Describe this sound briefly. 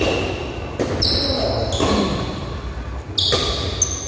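Badminton rally: sharp racket strikes on the shuttlecock, about half a dozen in quick succession, each echoing in the hall.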